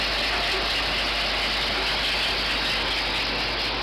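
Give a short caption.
Cap feeder running steadily, a dense continuous rattle of caps moving through the bowl and along its outer track over a low machine hum.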